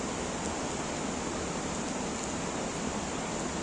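Muddy mountain river in spate after heavy rain, rushing over boulders: a steady, even sound of water.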